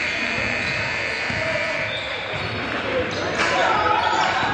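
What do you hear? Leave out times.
Live basketball game sound in a gymnasium: a ball dribbling and bouncing on the hardwood court among scattered players' voices and shouts, all echoing in the large hall.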